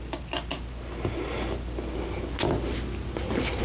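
A few faint clicks and handling noises from a handheld camera being adjusted, the sharpest about two and a half seconds in and a small cluster near the end.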